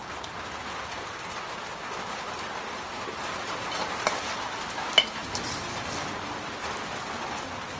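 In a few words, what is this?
frying oil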